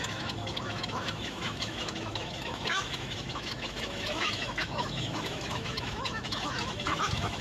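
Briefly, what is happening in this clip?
Black-crowned night heron chicks calling in the nest: a string of short, separate calls.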